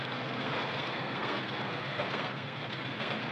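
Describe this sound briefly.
Several motorcycle engines running together.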